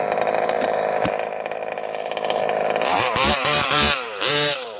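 Small two-stroke gas engine of a large-scale RC buggy, running at a steady pitch, then revving up and down in several quick sweeps from about three seconds in as the buggy accelerates away.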